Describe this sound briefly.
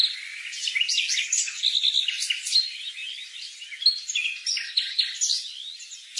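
A chorus of songbirds singing: dense, overlapping high chirps, trills and short whistles with no let-up.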